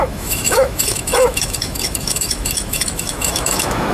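Three short, high whines from an animal in the first second and a half, over faint, rapid high-pitched clicking that runs on almost to the end.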